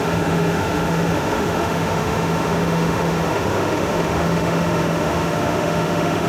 Sound effects > Other mechanisms, engines, machines
250710 21h10 Esperaza - Vent from Chez Charlie butcher
Subject : The vent from "chez charlie" butcher shop. It's a prominent sound in the main street. It's not the main vent box that seems disabled, it's one from a little alley slightly up. Sennheiser MKE600 with stock windcover P48, no filter. Weather : Clear sky, little wind. Processing : Trimmed in Audacity.
11260, 2025, air, air-vent, Aude, Esperaza, fan, FR-AV2, Hypercardioid, Juillet, July, machiery, MKE-600, MKE600, Sennheiser, Shotgun-mic, Shotgun-microphone, Single-mic-mono, street, Tascam, vent